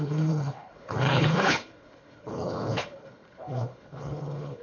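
Small long-haired dog growling at a pillow it is mounting, in a string of about five rough growls, each half a second to a second long with short breaks between; the loudest comes about a second in.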